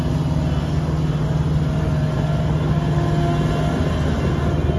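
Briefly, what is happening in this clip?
A 2013 JCB 300W skid steer loader's 74 hp JCB diesel engine runs steadily as the machine drives and turns on gravel.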